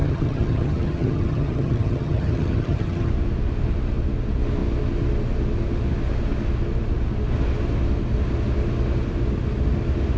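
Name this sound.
ship engine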